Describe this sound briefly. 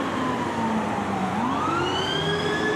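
Fire trucks' sirens wailing, several rising and falling glides overlapping as the ladder truck and engine approach.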